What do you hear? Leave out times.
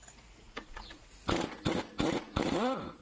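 Pneumatic impact wrench undoing the 13 mm big-end bearing cap fasteners in several short bursts. Each burst ends in a falling whine as the tool spins down.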